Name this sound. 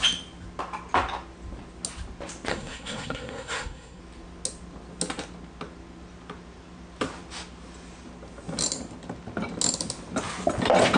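ratchet wrench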